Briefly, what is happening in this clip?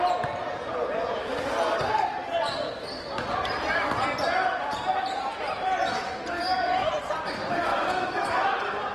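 Live basketball game sound in a gymnasium: many voices from crowd and players talking and shouting at once, with a basketball bouncing on the hardwood court and short sharp knocks throughout.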